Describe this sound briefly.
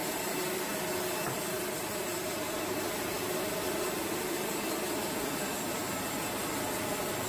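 Wood-Mizer band sawmill running steadily, its band blade cutting through a pine log.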